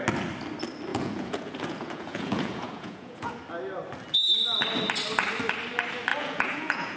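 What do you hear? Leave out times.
Basketball game on a hardwood gym floor: a ball bouncing, sneakers squeaking in short high chirps, and players shouting indistinctly.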